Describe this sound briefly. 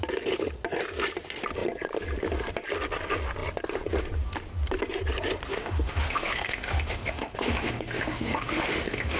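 Wooden spatula stirring and scraping meat in a metal wok over charcoal.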